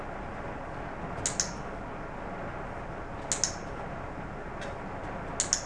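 A handheld dog-training clicker clicking three times, about two seconds apart, each a sharp double click of press and release, over steady room noise. Each click marks the dog's correct position for a treat.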